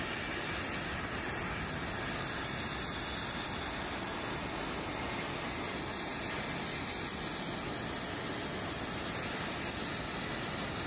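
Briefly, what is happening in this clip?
Turbofan engines of heavy military jets at takeoff power.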